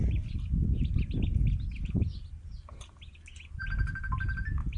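Ducklings peeping: many short, rapid, high chirps over a low rumble.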